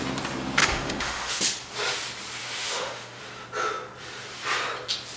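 A door shutting with a sharp knock about a second in, then a man panting and gasping heavily, about one loud breath a second, out of breath from running.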